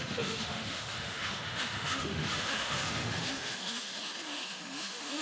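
Radio-controlled racing catamaran boats buzzing at speed across the water, a high, insect-like whine whose pitch wavers up and down as they race and turn.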